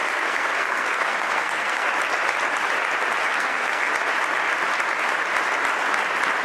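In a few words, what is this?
applause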